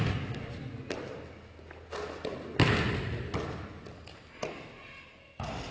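A basketball thudding and bouncing on a hardwood gym floor, each hit echoing through the large hall. There are two loud hits, one just after the start and one about two and a half seconds in, with several lighter ones between and after.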